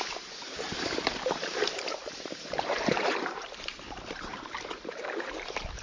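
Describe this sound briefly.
Water sloshing and splashing around a wading angler's legs as he shifts and moves in the river, coming in uneven swells with small clicks of handling.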